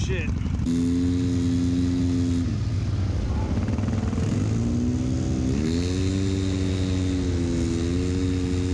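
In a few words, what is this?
ATV engine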